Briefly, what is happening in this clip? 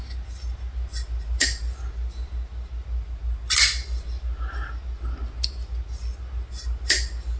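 Mocenary MK-10 titanium folding knife being opened and closed by hand.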